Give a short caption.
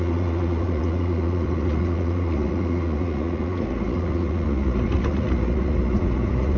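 Cat 305.5 mini excavator's diesel engine running steadily under working load, heard from the operator's seat, with a few short knocks as the bucket works through brush.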